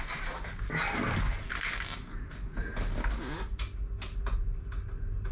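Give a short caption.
Metal clicks and clinks of a steel pannier side rail and its fixings being handled and worked loose on a motorcycle's rear frame.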